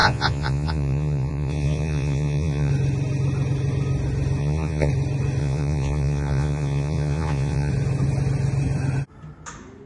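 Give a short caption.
Off-road 4WD engine running at low speed with a steady low note.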